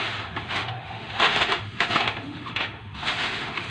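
Irregular rustling and crinkling in a series of short bursts, the sound of something being handled.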